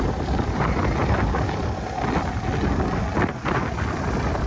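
Wind buffeting the microphone, with a steady low rumble underneath.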